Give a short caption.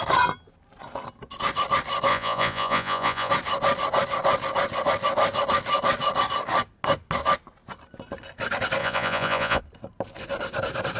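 Hand wire brush scrubbing rust and old paint off the steel parts of an antique hand drill in fast back-and-forth strokes.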